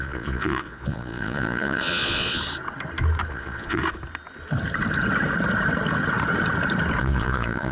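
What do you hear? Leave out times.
A scuba diver breathing through a regulator underwater: short hissing inhalations alternate with longer bubbling exhalations, a few breath cycles in all.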